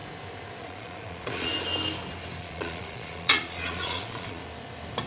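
A metal spoon stirring thick turnip and spinach curry in a steel pot: wet scraping with a few sharp clinks against the pot, the loudest about three seconds in, over a faint sizzle and a steady low hum.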